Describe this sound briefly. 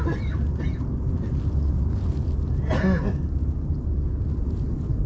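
Wind buffeting the microphone as a steady low rumble.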